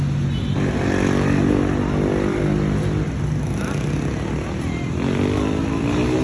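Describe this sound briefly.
Motor vehicle engines running in the street.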